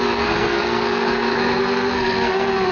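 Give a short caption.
Electric motor and propeller of an FPV model aircraft, heard through its onboard 808 keychain camera: a steady whine whose pitch wavers slightly with throttle.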